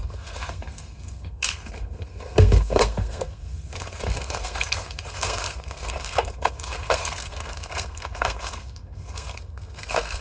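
Small plastic parts bags crinkling as they are rummaged through in a clear plastic parts case, with scattered clicks and taps. A loud thump comes about two and a half seconds in.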